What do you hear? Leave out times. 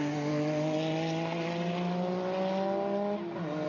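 Engines of Suzuki Cappuccino time-attack race cars accelerating hard past on track.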